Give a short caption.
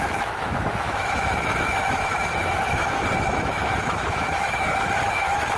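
Electric motors of an SYL-08 V3 off-road electric mountainboard whining under way.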